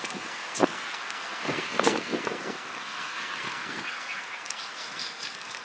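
Outdoor background noise with a sharp click about a second in, a cluster of short sounds around two seconds, and faint high chirps near the end.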